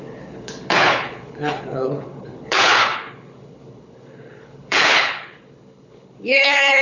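Inverted metal bundt pan being knocked by hand to loosen the cake inside: four sharp knocks a second or two apart, with a few lighter taps between. About six seconds in comes a long vocal exclamation that falls in pitch as the pan comes free.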